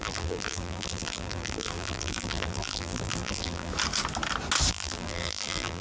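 A folded paper spoon scraping chocolate mousse off a thin clear plastic lid, giving irregular clicks and crackles of the plastic, with two louder ones near the end.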